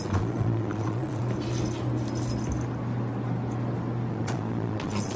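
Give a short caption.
Two cats play-fighting on a shaggy rug: faint scuffling and rustling with light high clinks, over a steady low hum.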